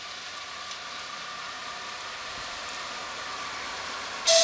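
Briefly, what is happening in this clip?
Class 854 diesel-hydraulic locomotive train approaching and passing close by.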